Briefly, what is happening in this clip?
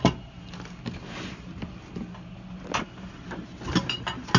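Objects being handled and shifted about: a series of sharp knocks and clatters.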